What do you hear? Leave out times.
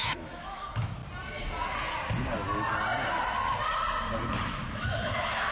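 Volleyball being played in a large, echoing sports hall: sharp knocks of the ball being passed and hit, over players' calls and shouts.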